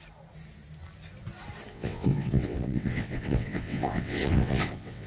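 Handbags being handled and moved: rustling and irregular soft knocks, with one sharp knock about two seconds in.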